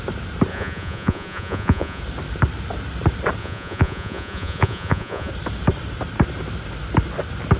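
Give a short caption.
Basketball being dribbled on asphalt.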